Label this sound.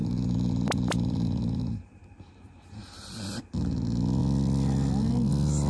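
dog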